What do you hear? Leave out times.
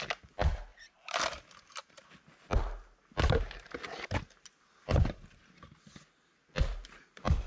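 Two heavy vintage axes, a 4-pound Craftsman Hytest and a Plumb Rockaway, chopping into firewood rounds.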